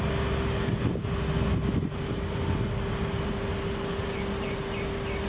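Mobile crane truck's engine running as the boom is lowered: a deep steady rumble with a constant whine over it.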